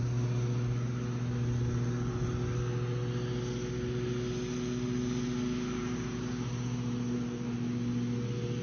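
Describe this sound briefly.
A motor running steadily: a low hum with a rushing noise over it, rising and falling a little in level.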